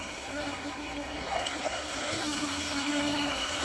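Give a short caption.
Electric motors and geared drivetrains of RC scale crawlers whining steadily while the trucks drive through a shallow stream, with water swishing around the tyres; it grows louder as the trucks come closer.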